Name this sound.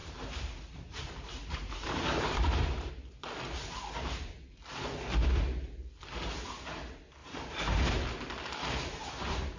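footsteps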